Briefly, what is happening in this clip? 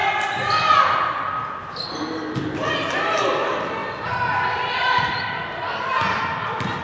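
Live basketball game sound in a large gym: a basketball bouncing on the hardwood court amid indistinct shouts and calls from players, coaches and the bench.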